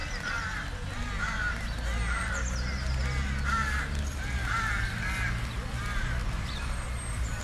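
Several crows cawing over and over, their calls overlapping, with a few brief high chirps from a small bird and a steady low rumble underneath.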